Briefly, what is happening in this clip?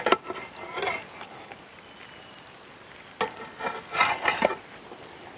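Large metal ladle scraping and clattering against a big aluminium biryani pot as it scoops and turns cooked dum biryani, in two bouts.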